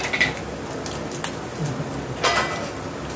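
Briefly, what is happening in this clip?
Several sharp metal clinks and knocks of a utensil against a metal kadai, spaced irregularly, over a low steady background noise.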